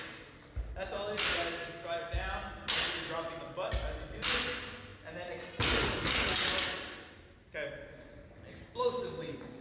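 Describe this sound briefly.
Barbell with bumper plates and a kettlebell set down on a rubber gym floor over and over during high pulls.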